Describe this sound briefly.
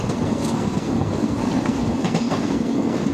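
Passenger train running, heard from inside a moving carriage: a steady rumble of wheels on the track.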